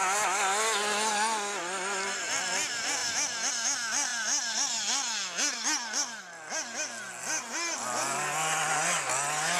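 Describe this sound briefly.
Small two-stroke engines of several radio-controlled buggies racing, their pitch rising and falling over and over as they accelerate and lift off through the corners.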